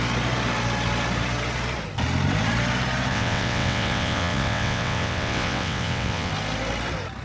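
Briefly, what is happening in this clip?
Kubota tractor's diesel engine running under load as it pushes through heavy mud, its pitch swinging up and settling at each new push.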